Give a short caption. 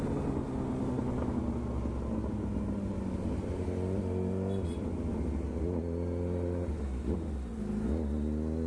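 Yamaha R15 V4's single-cylinder engine accelerating, its revs climbing steadily and dropping back at each upshift, several times over.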